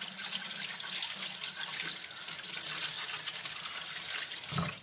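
Kitchen tap running in a steady stream, then shut off near the end.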